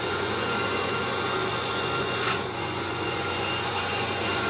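An electric meat bandsaw runs steadily with a low motor hum while its blade cuts through a slab of bone-in beef ribs.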